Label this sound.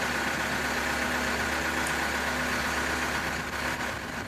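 diesel engine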